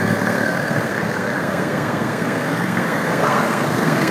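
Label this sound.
motorcycle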